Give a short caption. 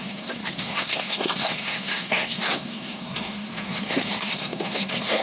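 Garden hose stream splashing on concrete while a golden retriever snaps and laps at the water, the splashing coming and going in uneven spells.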